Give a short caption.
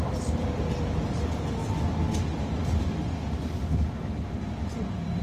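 Cabin sound of a Wright GB Kite Hydroliner hydrogen fuel-cell double-decker bus.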